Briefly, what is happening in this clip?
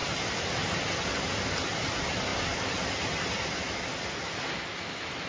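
Heavy rain pouring steadily onto a flooded paved yard, a dense even hiss of drops hitting standing water.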